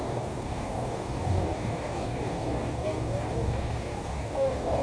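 Outdoor ambience at a pond: faint scattered bird chirps and a few wavering lower calls over a steady low rumble.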